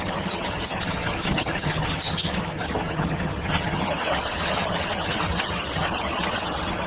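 Batter-coated green chillies (mirchi bajji) deep-frying in hot oil: a steady sizzle with many small, irregular high-pitched crackles and pops.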